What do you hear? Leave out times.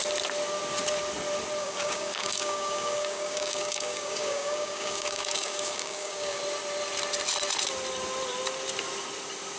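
Short, irregular clicks and rattles of a camera on a tripod being handled and moved between shots, over a faint steady hum.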